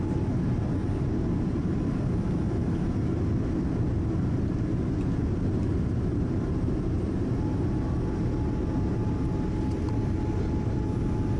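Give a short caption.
Steady low roar inside the cabin of a Boeing 787 Dreamliner in flight, from its engines and airflow, with a faint steady whine above it.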